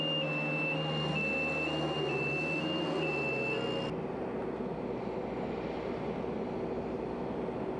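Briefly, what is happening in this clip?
Construction-site noise in a large building shell: machinery running with a steady high whine, and repeated sharp metallic knocks and clanks.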